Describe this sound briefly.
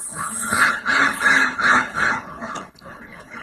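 Domestic ducks quacking.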